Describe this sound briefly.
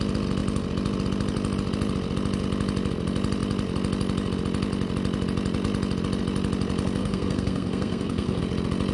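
Stihl two-stroke chainsaw engine running steadily without cutting, while its carburettor adjustment screws are turned with a small screwdriver.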